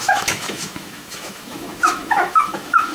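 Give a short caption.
A litter of two-week-old Labrador puppies whimpering and squealing.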